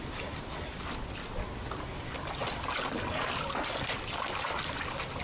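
Water splashing and trickling in a plastic tub as a newborn calf is washed by hand, with many small, irregular splashes and drips.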